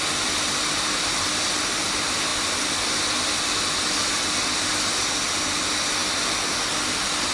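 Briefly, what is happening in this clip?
Budget hot air rework station blowing a steady hiss of hot air, with a faint fan hum underneath, as it heats the solder of a tablet board's charging connector to desolder it.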